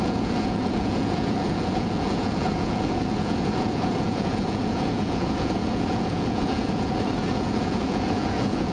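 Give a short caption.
Boeing 737-800 cabin noise during the landing roll on the runway: a steady low rumble of the engines and wheels with a faint steady hum above it.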